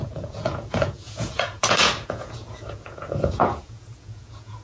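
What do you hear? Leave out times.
Small knocks, scrapes and rustles of hands handling a screwdriver and small screws against a plastic kayak hull and its transducer bracket.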